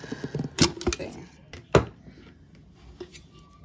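A few sharp clicks and knocks from a stainless steel insulated tumbler and its lid being handled, the loudest one near the end.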